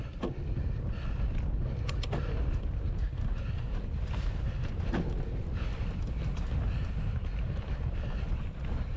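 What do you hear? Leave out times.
Wind buffeting an action camera's microphone on a moving mountain bike, with scattered clicks and rattles from the bike over the trail.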